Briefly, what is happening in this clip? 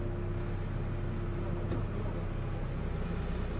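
Diesel engine of a Komatsu PW160 wheeled excavator idling with a steady low drone, the machine standing still with its bucket on the ground.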